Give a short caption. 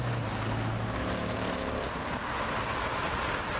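Performance cars, Audi RS3 hatchbacks among them, driving off with their engines running.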